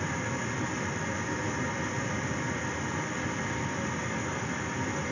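Draft inducer fan motor of a 1992 Rheem Criterion gas furnace running steadily, its motor freshly oiled, during the pre-purge before the hot surface igniter comes on.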